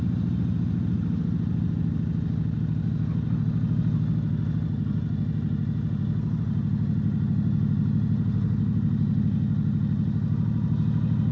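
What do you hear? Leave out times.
Cruiser-style motorcycle engine running steadily while riding at low town speed, heard from the bike.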